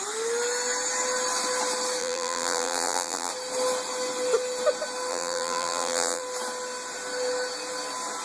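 Upright vacuum cleaner switched on: its motor spins up within a moment to a steady high whine over a rush of air, runs steadily, and stops abruptly at the end.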